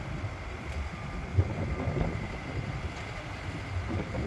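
Low, steady rumble of heavy diesel equipment idling, with wind buffeting the microphone.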